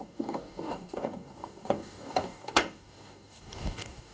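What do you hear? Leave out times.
A hand screwdriver undoing the screws in a tumble dryer's sheet-metal back panel, with irregular clicks, scrapes and rattles of the tool and screws against the metal.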